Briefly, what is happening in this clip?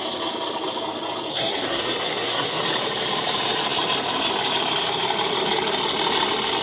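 Accurascale Class 37 model locomotive's DCC sound decoder playing its diesel engine sound through the model's speaker, mixed with the clatter of the model's wheels and gears on the track.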